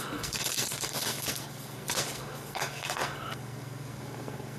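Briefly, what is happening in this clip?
Sharp plastic clicks and snaps in several clusters as a Samsung Galaxy S Vibrant smartphone is handled, its battery fitted and back cover snapped on, over a steady low hum.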